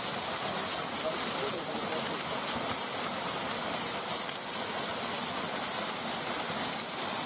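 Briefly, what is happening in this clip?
Small waterfall pouring down a mossy rock face, a steady, unbroken rush of falling water.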